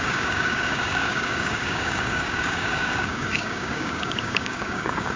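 Steady background hiss with a faint steady high tone running through it, and a few faint ticks and short high chirps in the second half.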